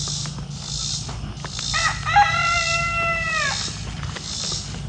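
A rooster crowing once, about two seconds in: a single drawn-out crow of just under two seconds, held level and then dropping in pitch at the end.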